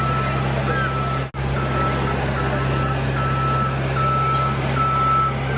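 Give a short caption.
Scissor lift raising its platform: its motion alarm beeps steadily and evenly over the low, steady hum of its drive.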